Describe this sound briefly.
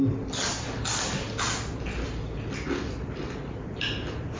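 Close-up mouth sounds of people biting and chewing fried snacks.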